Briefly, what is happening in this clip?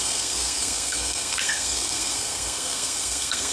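Crushed ginger and garlic sizzling in hot oil with mustard seeds in a nonstick kadhai.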